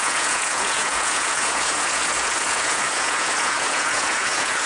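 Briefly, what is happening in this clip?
A large outdoor crowd applauding steadily for a long stretch, with a few faint shouts mixed in.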